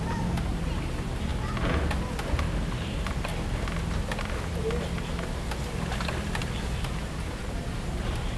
碧雲寺竹林生態池, Hsiao Liouciou Island - In bamboo
In bamboo
Zoom H2n MS +XY